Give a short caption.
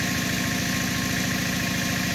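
An engine running steadily at one constant speed, a continuous hum with no changes in pitch or level.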